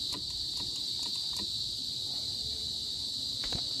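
Steady, high-pitched chorus of night insects, crickets by the sound of it, with a few faint clicks over it, the clearest near the end.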